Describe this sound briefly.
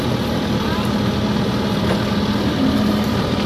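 A small engine idling steadily.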